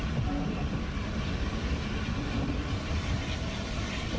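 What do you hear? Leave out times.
Steam train hauled by an Austerity 0-6-0 saddle tank locomotive, moving slowly: a steady rumble of wheels on rail with a constant high-pitched whine held over it.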